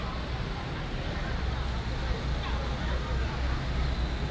Ln., Guandong Rd., East Dist., Hsinchu City - Traditional market streets
Traditional market streets, Binaural recordings, Sony PCM D100+ Soundman OKM II
Hsinchu City, Taiwan, 12 September, ~09:00